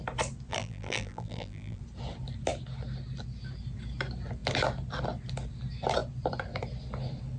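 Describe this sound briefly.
Wooden toy tool kit pieces being handled and fitted together: many small, irregular wooden clicks, taps and light scraping as wooden bolts turn and parts knock against the wooden toolbox, with one sharper knock late on. A low steady hum runs underneath.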